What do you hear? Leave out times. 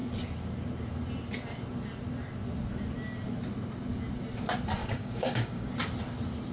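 Gloved hands peeling cooked beets over a plastic tub: a few soft clicks and taps.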